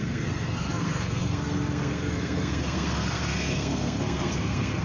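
A steady engine drone, swelling slightly around the middle.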